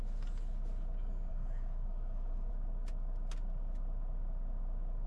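Steady low rumble of an idling semi-truck diesel engine heard from inside the cab, with two short clicks about half a second apart near the middle.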